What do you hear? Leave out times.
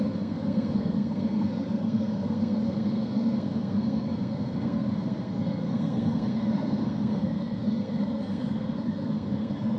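Passenger train running at speed, heard from inside the carriage: a loud, steady running rumble.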